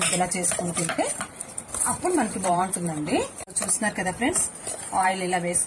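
A hand squeezing and mixing a wet mixture in a steel bowl, with many small clicks and squelches, under a woman's voice.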